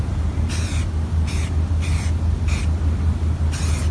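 An aerosol spray-paint can hissing in several short bursts as paint is dusted onto a plastic goose decoy, over a steady low hum.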